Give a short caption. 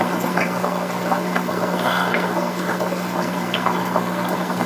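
Aquarium water faintly bubbling and trickling, with scattered small drips, over a steady low hum.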